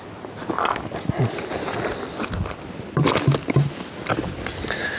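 Footsteps crunching through wet leaf litter and twigs on a forest floor, irregular and light, with a few louder crunches and knocks about three seconds in.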